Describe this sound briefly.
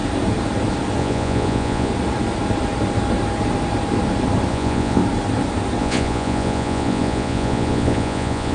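Steady low rumbling background noise with a thin, faint steady hum running through it.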